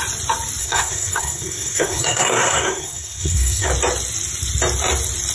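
Butter sizzling as it melts in a hot frying pan, with a utensil stirring it and knocking against the pan in short, lightly ringing taps. There is a louder sizzling scrape about two and a half seconds in.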